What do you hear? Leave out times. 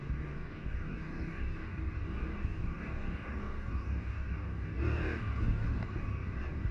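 Yamaha Ténéré 700's parallel-twin engine running steadily as the motorcycle is ridden along.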